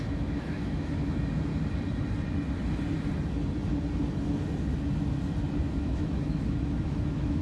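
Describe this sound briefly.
Freight train rolling past at steady speed: a continuous rumble of cars on the rails, with a constant low hum.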